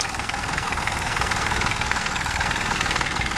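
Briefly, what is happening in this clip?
Vintage tractor diesel engine running steadily under load while pulling a plough: a small Fordson Dexta.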